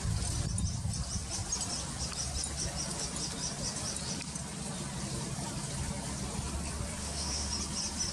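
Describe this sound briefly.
Malaysian pied fantail fledgling begging for food.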